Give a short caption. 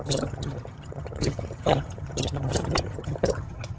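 Engine coolant trickling and dripping as it is poured slowly into a spill-proof funnel to fill the cooling system.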